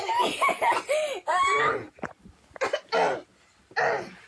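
Kids' voices: high, excited yelling and laughter for about two seconds, then a few short, separate vocal bursts with pauses between them.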